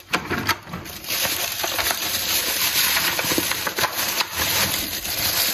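Thin plastic shopping bag rustling and crinkling as plastic-wrapped trays of chicken are taken out of it, with a few sharp clicks of handling near the start.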